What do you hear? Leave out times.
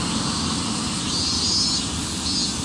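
Cicadas calling: a steady high-pitched hiss.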